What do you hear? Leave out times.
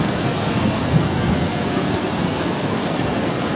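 Beach ambience: a steady rushing noise of sea surf with a low rumble, beginning abruptly.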